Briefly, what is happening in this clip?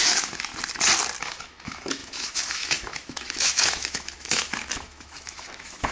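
Cardboard shipping box and plastic-wrapped retail box being handled and pulled about: crinkling, rustling and scraping with many sharp clicks.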